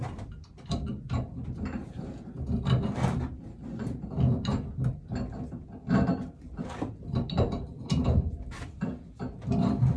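Pipe wrench turning a threaded steam-pipe nipple into its fitting. The threads and wrench jaws give a series of irregular creaks and clicks, about one every second, as the joint is cranked tight.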